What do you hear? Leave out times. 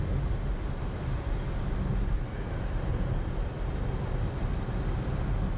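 Steady road noise inside a moving car's cabin: a low, even rumble of tyres, engine and wind.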